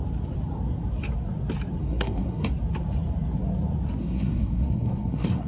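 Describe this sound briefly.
Garden fork digging over turfed soil: the steel tines go in under a boot and lever the clods up, giving scattered sharp clicks and crunches at irregular moments. A steady low rumble runs underneath.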